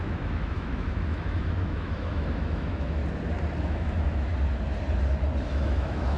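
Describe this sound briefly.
Steady city road traffic.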